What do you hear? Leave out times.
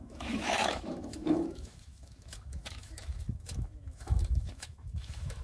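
Shovel scraping and knocking through a heap of wet cement and gravel mix, repeatedly.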